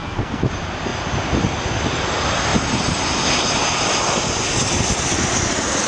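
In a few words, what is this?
jet engine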